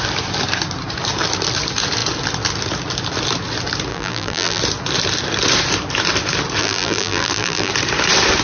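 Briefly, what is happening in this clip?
A plastic poly mailer bag crinkling and tearing as it is ripped open by hand.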